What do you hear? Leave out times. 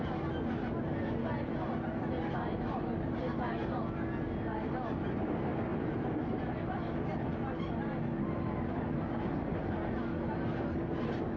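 Interior running noise of a JR West Series 115 electric train at speed: wheels rumbling on the rails under a steady hum.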